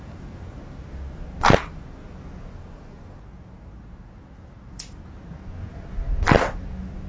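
Two sharp, loud cracks about five seconds apart, with a faint click between them: joints popping during chiropractic adjustments.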